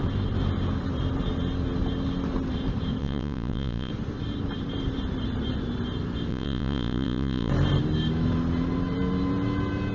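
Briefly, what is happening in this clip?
Motorcycle engine running on the move, its pitch rising and falling repeatedly with throttle and gear changes.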